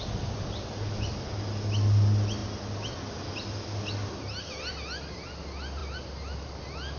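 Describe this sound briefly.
Brown honeyeater singing.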